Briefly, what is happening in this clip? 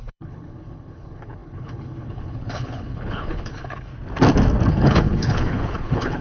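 Car driving with engine and road noise.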